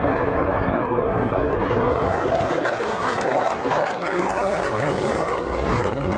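F-35 Lightning II's Pratt & Whitney F135 afterburning turbofan running hard in afterburner during a tight turn: loud, steady jet noise with a rough, crackling edge through the middle.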